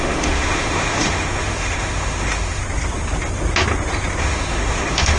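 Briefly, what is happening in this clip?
An Allen key loosening the bottom bolts of a RockShox Recon Silver RL suspension fork's lower legs. Mostly quiet hiss.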